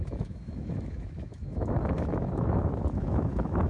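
Wind blowing across the microphone on an open boat, a loud low noise that grows stronger and spreads higher about two seconds in.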